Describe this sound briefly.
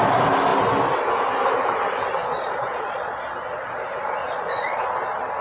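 Outdoor ambience of a steady high insect hum with a few short bird chirps.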